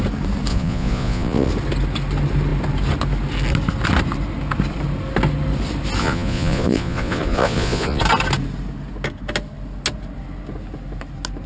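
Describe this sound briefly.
Plastic radio trim bezel on a 2011 Jeep Compass dash being pried and pulled off: a scattered run of sharp clicks and snaps as its retaining clips let go, with jingling and rattling, over a steady low hum.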